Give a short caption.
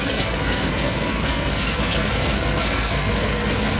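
Freight train rolling past with steady wheel clatter.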